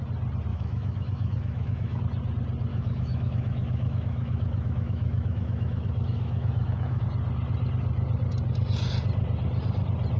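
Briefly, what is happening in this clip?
Diesel locomotives of a BNSF coal train approaching, a steady low engine drone that grows gradually louder.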